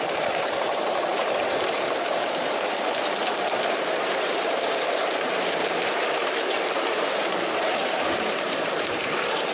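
Gauge 1 model trains running past on garden track: their wheels click rapidly over the rail joints against a steady rushing noise, which eases off a little near the end.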